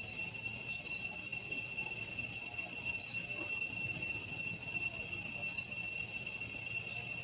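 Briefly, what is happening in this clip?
Steady, high-pitched drone of forest insects.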